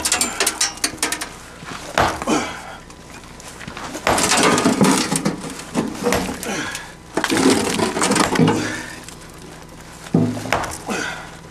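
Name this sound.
rock breaking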